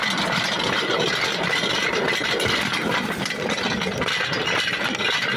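Small engine of a narrow-gauge rail vehicle running steadily as it moves along light 15-inch gauge track, with a continuous rattle of wheels and loose parts over the rails.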